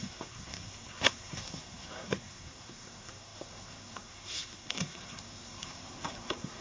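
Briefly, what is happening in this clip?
Scattered sharp clicks and taps of a screwdriver prying at the hidden plastic clips under the side edge of a Mercedes W211's cowl trim panel.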